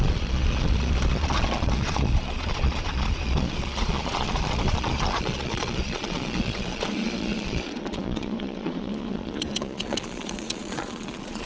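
Rockrider XC100 mountain bike ridden fast over a rough dirt track: a heavy rumble of wind on the microphone, with the tyres and frame rattling. About seven and a half seconds in it eases to a quieter roll on a smoother surface, with a few sharp clicks.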